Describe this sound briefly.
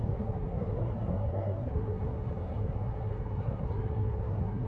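JR Hokkaido 733 series electric train (motor car MoHa 733-1002) running between stations, heard from inside the car: a steady deep rumble of wheels on rail with a faint motor tone and a few faint clicks.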